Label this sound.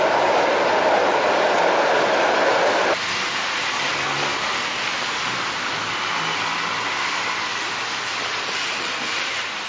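light rail train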